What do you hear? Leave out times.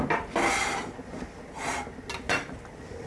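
Stainless steel saucepans and a lid clanking on a gas stovetop.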